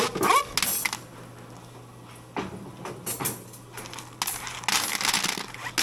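Hard candy balls clicking and clattering against the wooden grooves and board of a 100-year-old gooseberry cutter as the board is worked and the finished pieces are handled. There is a steady low hum underneath.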